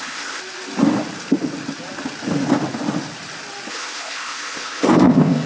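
Polar bear playing with a pink plastic toy at the edge of its pool: a series of knocks and thuds with water sloshing. The loudest, longest thud comes near the end.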